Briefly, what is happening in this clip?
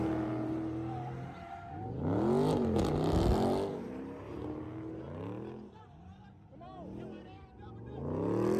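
Car engines revving hard during donuts.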